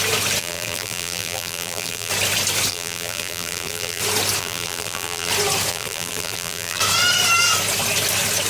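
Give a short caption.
Water trickling and splashing steadily, as in an aquaponics system's water flow running into a tank, over a low steady hum.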